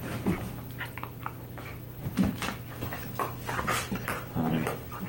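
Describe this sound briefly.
Two Pembroke Welsh corgis play-fighting, growling in short irregular bursts with snaps and scuffles of paws and bodies on the couch.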